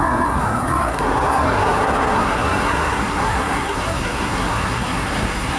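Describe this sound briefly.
Double-stack container freight train rolling past at a distance: a steady rumble of wheels on rail.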